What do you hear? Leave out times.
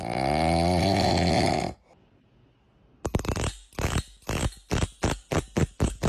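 A sleeping kitten snoring.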